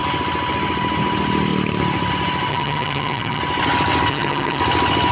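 Two-wheel hand tractor's single-cylinder diesel engine running steadily under way, a fast even beat of firing pulses. It becomes suddenly louder about three and a half seconds in.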